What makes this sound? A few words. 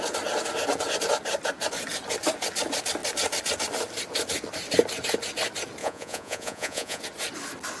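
scrubbing brush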